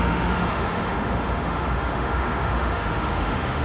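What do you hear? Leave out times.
City street traffic noise: cars and buses running past on the road.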